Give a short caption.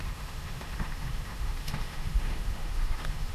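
Steady low rumble of a small fishing boat rocking at sea, with a few faint clicks of handling.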